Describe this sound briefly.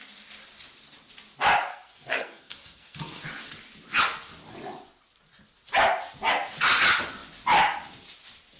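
Eight-week-old puppies yapping and barking in short, high, sharp calls while they play.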